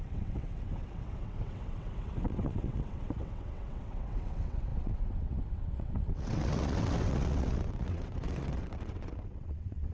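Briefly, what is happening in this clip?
Road noise and wind buffeting on the microphone from a moving car: a steady low rumble and hiss.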